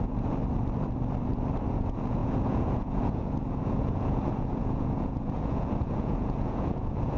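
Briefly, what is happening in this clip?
Cruiser motorcycle's engine running steadily at road speed, heard from the rider's seat with wind buffeting the microphone.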